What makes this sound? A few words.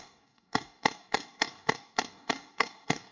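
paintball gun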